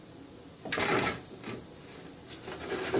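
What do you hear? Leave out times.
Cats pawing at a round plastic track-and-mouse toy, pushing the mouse around its track and shoving the toy on a hardwood floor: a string of irregular short scraping and rubbing sounds.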